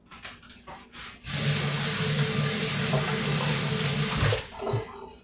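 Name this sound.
water tap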